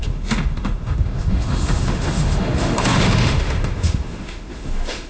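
1967 Flohr-Otis traction elevator in operation: several sharp mechanical clunks and clicks, and a sliding rush that builds to a loud peak about two and a half seconds in, then fades.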